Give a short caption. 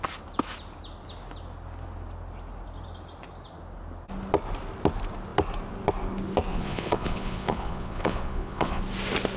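Camp axe chopping dead wood.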